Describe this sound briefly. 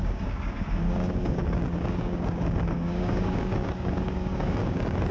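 Front-wheel-drive dirt track race car's engine heard from inside the cockpit under heavy wind and dirt road noise. The engine note climbs as the car pulls down the straights.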